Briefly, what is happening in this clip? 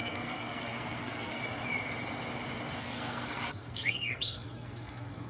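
Wood warblers singing in a run of short clips, including Wilson's and blackpoll warblers.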